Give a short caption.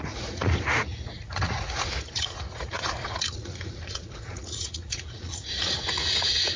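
Close-up chewing and crunching of fast food, with many small crisp mouth clicks.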